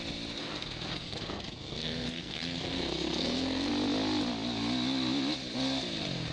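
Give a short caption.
Suzuki RM-Z450 single-cylinder four-stroke motocross engine being ridden hard. The revs climb and drop again and again with throttle and gear changes.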